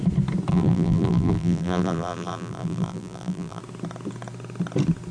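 Rustling, crackling handling noise close to a microphone, heaviest in the first half, over a steady low hum.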